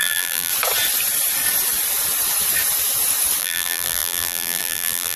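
Milling machine running with an end mill side-cutting a bandsawn aluminium bar held in the vise, squaring the stock. It makes a steady hiss, with a faint whine that comes and goes as the cutter engages. There is one sharp tick about half a second in.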